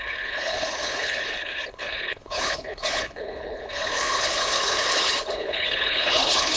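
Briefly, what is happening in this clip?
Heng Long 1/16 M41 Walker Bulldog RC tank with metal tracks driving over dry grass and leaves: a steady grinding, rasping drive and track noise.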